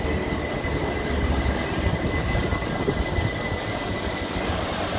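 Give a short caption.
c2c Class 357 electric multiple unit moving slowly through the station platform: a steady rumble of wheels and running gear with a faint, steady high whine.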